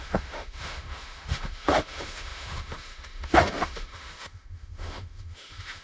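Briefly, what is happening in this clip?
Backpack zipper being pulled in short runs.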